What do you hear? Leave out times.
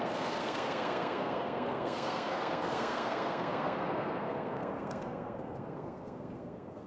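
Pistol shots, .45 ACP.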